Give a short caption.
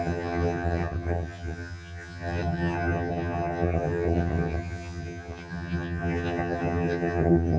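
Underwater water noise picked up by the camera.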